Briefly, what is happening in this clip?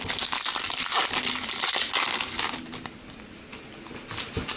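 Foil trading-card pack wrappers crinkling and tearing as they are opened by hand, in bursts with short pauses between packs.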